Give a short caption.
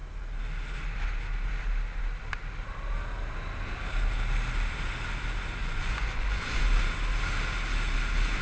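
Honda DN-01's V-twin motorcycle riding along under way, heard with heavy low wind rumble on the camera. A higher whine comes in and holds as speed picks up.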